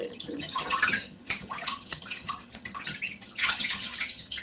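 Ducklings paddling and dabbling in a bathtub of shallow water: light splashing and sloshing, with a few sharper splashes.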